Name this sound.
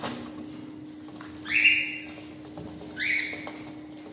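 cockatiel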